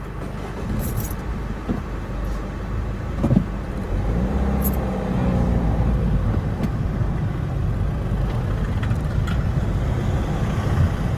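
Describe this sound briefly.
Car engine and road noise: the car sits in a queue.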